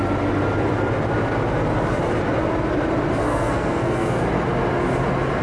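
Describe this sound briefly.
NJ Transit passenger coaches rolling past on the rails with a steady rumble.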